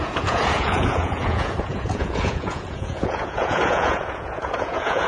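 Timber and debris of a wooden grain elevator crashing and rumbling down during demolition, in several surges.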